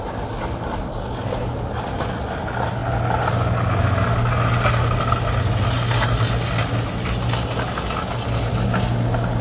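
Steady low engine hum from a motor vehicle, growing louder about two and a half seconds in.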